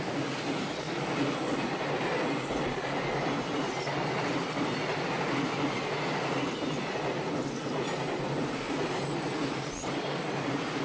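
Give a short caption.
An EF210 electric locomotive and a long train of container wagons passing close by: a loud, steady rumble of wheels on rail with repeated clatter over the joints and a faint high wheel squeal.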